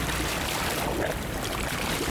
Sound of the waves
Zoom H6 MS mic